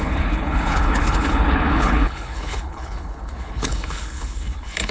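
Steady low rumble of a car running, which cuts off abruptly about two seconds in. A quieter stretch follows with a few sharp clicks.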